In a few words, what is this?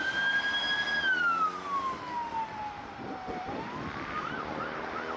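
siren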